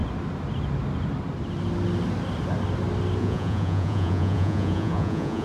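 Outdoor ambience: a low steady hum that firms up about one and a half seconds in, with a faint high chirp repeating about once a second.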